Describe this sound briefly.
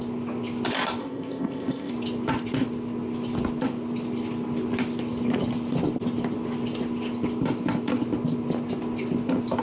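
Potato and eggplant slices being laid by hand into a black roasting pan: scattered soft taps and clicks, many of them at irregular intervals, over a steady low hum.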